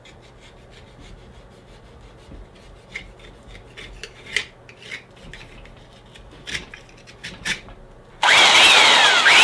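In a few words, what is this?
belt sander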